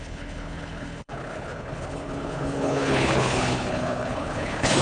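A road vehicle's engine runs and a vehicle passes, growing louder and rising in pitch about three seconds in. Near the end comes a sharp, loud bang from a firecracker thrown to scare off wild elephants.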